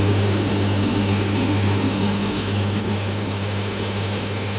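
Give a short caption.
Ride-on chain trencher's engine running at a steady speed, a constant deep hum.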